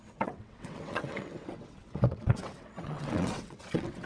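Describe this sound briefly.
Scattered knocks and clatter.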